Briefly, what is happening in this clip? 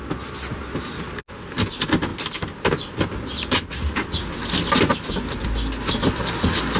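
Irregular light clicks and knocks of hands fitting fixings to polycarbonate roof sheets on a timber frame.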